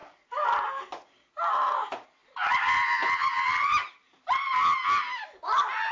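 Children screaming in repeated loud, high-pitched bursts during play-wrestling, with one longer scream lasting about a second and a half, about two and a half seconds in.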